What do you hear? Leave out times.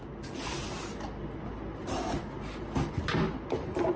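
Cardboard box being unboxed by hand: scissors slitting the packing tape, cardboard flaps folded and rustling, and an inner box and foam-packed item handled, giving a string of irregular knocks and scrapes with a few sharp bumps.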